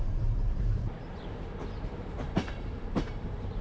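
Regional passenger train running: a heavy low rumble in the carriage, which drops to a lighter running sound about a second in. Two sharp clacks of the wheels come about half a second apart near the end.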